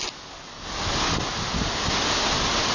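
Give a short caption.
Heavy hurricane rain pouring and hissing on pavement, dotted with the patter of drops, cutting off and restarting abruptly a few times. In the last part, strong wind gusts buffet the microphone over the rain.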